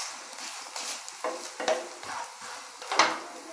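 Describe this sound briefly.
Egg paratha frying in oil on a flat nonstick pan with a faint sizzle, while a wooden spatula presses and scrapes it against the pan.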